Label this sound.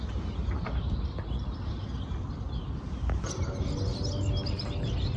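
birds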